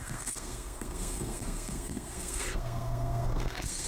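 Computer keyboard keys clicking in scattered strokes as a port number is typed into a text editor. A low steady buzzing hum sounds for about a second near the three-second mark.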